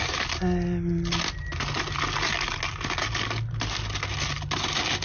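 Costume jewellery clinking and jangling as a pile of metal chains, bangles and beads is rummaged through by hand, a dense run of small metallic clicks.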